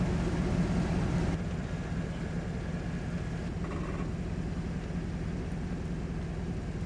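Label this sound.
vehicle engine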